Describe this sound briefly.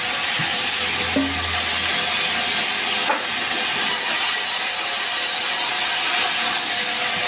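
Sawmill band saw running steadily, its blade ripping sengon (Albizia) logs and timber into beams, with a few knocks of wood being handled.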